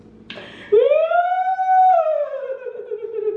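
A woman's long, drawn-out wailing "ooh": a breathy start about half a second in, then one held note that rises to a peak about two seconds in, slowly slides lower and holds.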